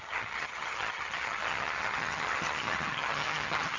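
Audience applauding, swelling over the first moment and then steady.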